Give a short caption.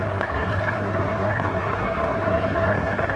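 Aquarium pump running: a steady hum with bubbling water.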